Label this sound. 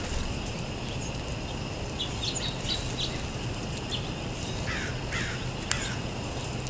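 sparrow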